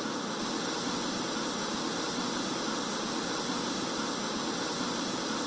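Steady hiss of television static, like an untuned TV, cutting off suddenly at the end.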